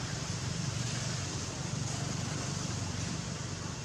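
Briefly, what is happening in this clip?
Steady outdoor background noise: a continuous low rumble with hiss above it, unchanging throughout.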